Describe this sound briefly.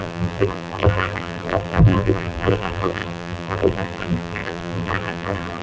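Small waves slapping against the hull of a race boat sitting slow in the water.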